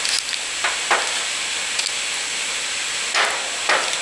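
A few light, scattered clicks and taps, a small cluster at the start and single ones spread across the rest, over a faint steady hiss.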